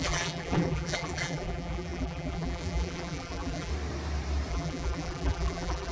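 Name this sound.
kitchen utensils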